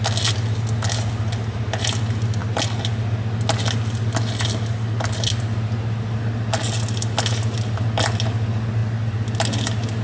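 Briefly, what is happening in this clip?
Bearded dragon eating a hissing cockroach: scattered crisp clicks and crunches of chewing and swallowing, irregular and a few sharper ones now and then, over a steady low hum.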